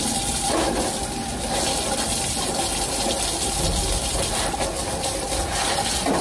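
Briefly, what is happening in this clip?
Water running steadily while a scrub brush scrapes and rattles against the metal wire bars of a birdcage, in bursts of rapid strokes with clattering knocks.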